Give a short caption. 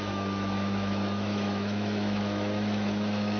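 Atlas 80V cordless lawn mower's electric motor and blade running under load while mowing in slow (turtle) drive mode.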